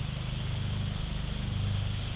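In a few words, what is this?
river rapids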